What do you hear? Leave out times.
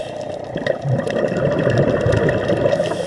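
Scuba diver breathing through a regulator underwater, recorded close by. Each breath is a high hiss on the inhale.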